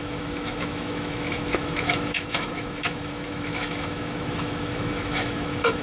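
Scattered light metallic clicks and clinks as a hand moves the trimmer circuit board on the underside of a Yaesu FT-101E transceiver's chassis, the loudest about five and a half seconds in. A steady low hum runs underneath.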